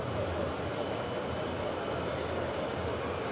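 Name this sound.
jet aircraft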